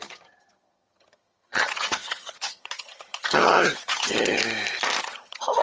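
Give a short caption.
A Kinder Surprise egg's foil wrapper crinkling and its plastic capsule being handled and pried open, with small plastic toy pieces clicking on a wooden table.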